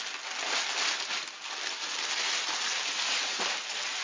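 Gift wrapping paper being torn off a large present and crumpled: a dense, steady crackle and rustle full of fine clicks.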